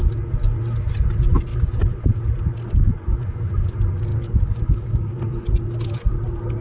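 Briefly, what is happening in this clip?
Uneven low rumble of wind and choppy water around a small open boat, with many small clicks and rattles as fishing tackle is handled at the rod and reel, and a faint steady hum underneath.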